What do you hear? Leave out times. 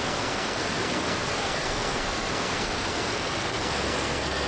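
Waterfall's falling water making a steady, even rush.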